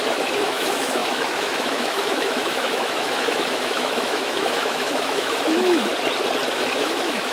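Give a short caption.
Shallow stream running over rocks: a steady rush of water, with a few faint ticks.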